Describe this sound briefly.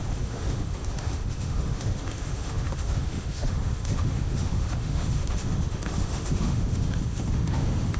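Wind on the microphone and the rumble of a mountain bike rolling over the trail.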